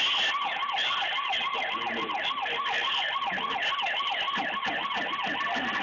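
Siren sound wailing rapidly up and down, about four to five sweeps a second, settling into a steady held tone near the end.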